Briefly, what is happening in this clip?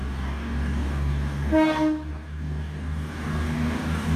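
Diesel train engine running loudly.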